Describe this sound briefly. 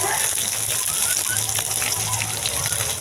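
Garlic, onion and just-added chopped green onions sizzling in hot oil in a metal wok.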